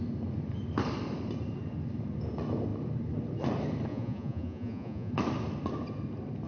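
Badminton rackets striking a shuttlecock during a doubles rally: about five sharp smacks, irregularly spaced a second or so apart, echoing in a large hall over a steady low hum.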